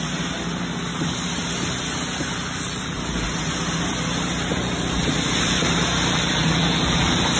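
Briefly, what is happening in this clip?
Steady machinery drone during a concrete pour, the concrete pump running as it feeds concrete through the hose onto a rebar-reinforced slab, with a steady low hum underneath.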